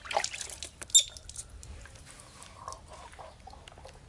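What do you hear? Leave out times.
Water dripping and splashing in a plastic tub as a baby monkey is washed by hand, with many small irregular splashes and drips.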